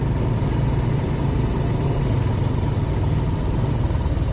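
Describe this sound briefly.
ATV engine running as the quad is ridden: a steady low drone.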